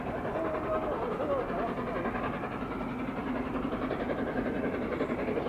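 Steady hiss and rumble of trains: the LNER A4 steam locomotive Sir Nigel Gresley creeping slowly forward with steam escaping, beside a standing GWR Class 800.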